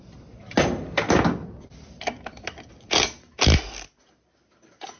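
Sharp metallic clunks and knocks, about four loud ones with lighter clicks between, from tools and parts being handled on an A340 automatic transmission casing at the bench.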